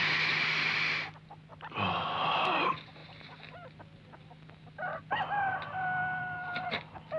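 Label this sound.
chicken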